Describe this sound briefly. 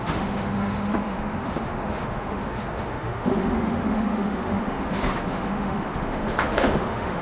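Knocks and thumps from a plastic deck storage box as bagged kayaks are shoved down inside it.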